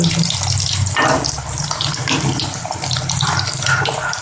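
Kachoris shallow-frying in hot oil in a kadai: a steady sizzle with small crackles, while a perforated steel skimmer turns them over, scraping against the pan a couple of times.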